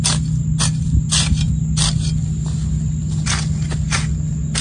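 A hoe's metal blade scraping and chopping dry soil in several short, irregular strokes, working soil in around the base of a young custard apple tree. A steady low hum runs underneath.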